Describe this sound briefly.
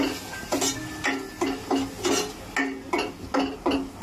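A steel spoon stirring and scraping grated coconut roasting in oil in a stainless steel pot.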